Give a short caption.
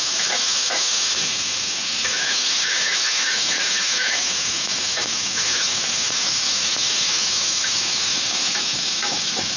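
Meat sizzling steadily as it cooks over a fire, with scattered sharp clicks.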